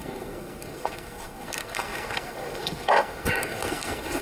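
Scattered soft clicks and rustles, with one louder knock about three seconds in.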